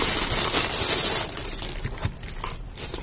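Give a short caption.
Thin plastic courier mailer bag crinkling and rustling as it is cut open and a cardboard box is pulled out of it.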